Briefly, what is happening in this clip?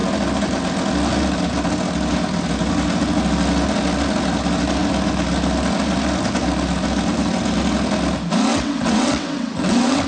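Mercedes-Benz W196R's 2.5-litre straight-eight racing engine warming up, running at a steady fast idle.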